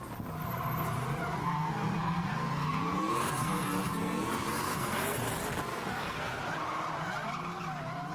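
Drift car engine revving hard, its pitch climbing and dropping again and again, with tyres squealing as the car slides, heard from inside the cabin.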